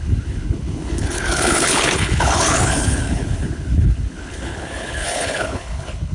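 Brushless electric motor of an RC truck whining as it is driven past and away across grass. The whine rises and falls in pitch, loudest about one and a half seconds in, then fades, over a steady low rumble.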